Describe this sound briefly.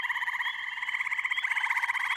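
Dense pond chorus of tree frogs, spring peepers among them, calling without a break, many voices overlapping.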